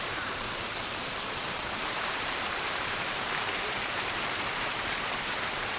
studenice, slovenia - confluence, three springs
Poljčane, Slovenia, 1 May 2013